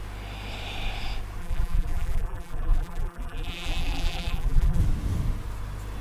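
A man breathing close to a microphone, twice: each time a sniffing inhale through the nose, then a low puff of exhaled air hitting the mic, over a steady low hum.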